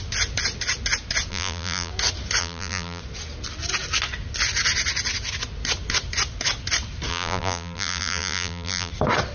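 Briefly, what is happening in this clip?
Abrasive being scrubbed by hand against a rusty knife to clean off the rust, a dry rasping in quick back-and-forth strokes with short pauses. A few sharp knocks come as the knife is handled.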